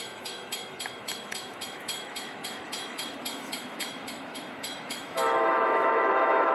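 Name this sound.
train horn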